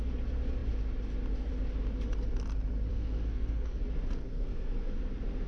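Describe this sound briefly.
Iveco Cityclass city bus's Cursor CNG engine heard from the driver's seat.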